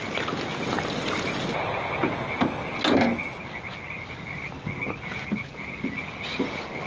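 A single sharp knock about three seconds in, ringing briefly, over a faint steady high-pitched wavering tone.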